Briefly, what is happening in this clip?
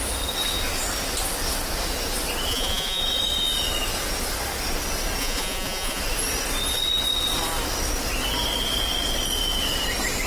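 Forest ambience: several birds calling over a steady background hiss.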